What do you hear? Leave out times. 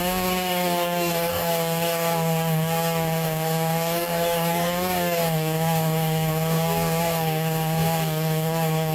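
Two-stroke chainsaw with a tungsten-carbide chain running at high revs while cutting deep through a large hardwood log, the engine note dipping slightly under load.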